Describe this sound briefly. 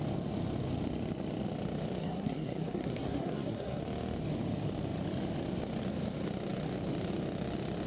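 Briggs & Stratton Animal four-stroke single-cylinder kart engine heard from onboard at racing speed, its pitch climbing as it accelerates and dropping off into the corners several times. Other karts' engines run close alongside.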